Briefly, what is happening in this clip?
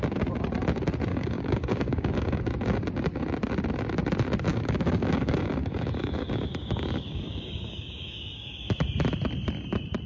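Fireworks display: a dense barrage of bangs and crackling from bursting aerial shells.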